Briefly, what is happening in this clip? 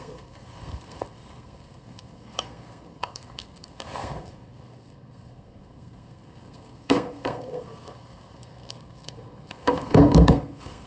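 Scattered small clicks and brief rustles of a clamp curling iron and hair being handled while curling.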